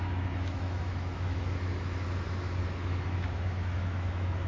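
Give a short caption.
Heavy drilling-rig machinery running: a steady, loud, low drone with a constant hum.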